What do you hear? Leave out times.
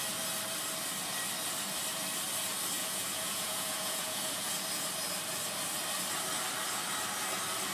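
Horizontal bandsaw mill blade cutting lengthwise through a coconut palm log: a steady, even sawing noise.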